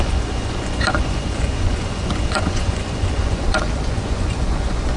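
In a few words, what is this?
clock wheel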